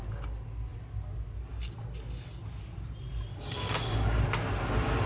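A few sharp clicks and light knocks as an air-conditioner circuit board and its wiring are handled and a series-lamp test supply is switched on, over a steady low hum. A hiss rises near the end.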